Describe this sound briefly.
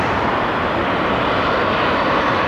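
Twin jet engines of a landing Boeing 737-800 passing low overhead: the noise builds.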